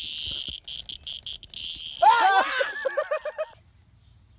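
A large winged insect held in a child's hand buzzing loudly, with brief breaks, until it stops about three seconds in. Over the end of the buzz a child squeals and laughs in quick bursts.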